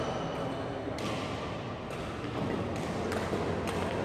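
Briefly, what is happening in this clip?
Badminton rally.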